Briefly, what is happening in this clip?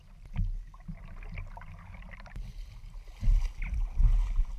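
Water splashing and sloshing around a camera at water level as a person swims in a lake, with wind rumbling on the microphone.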